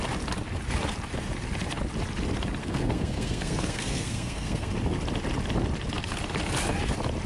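Wind rushing over the microphone of a Cube Stereo 150 mountain bike riding fast down a dirt singletrail, with tyres rolling over the ground and short clicks and rattles from the bike over bumps.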